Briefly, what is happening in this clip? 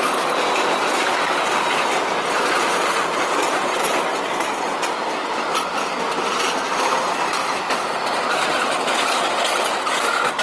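Alstom Citadis low-floor tram passing close on a grass track: a steady rumble of steel wheels on the rails with a faint whine.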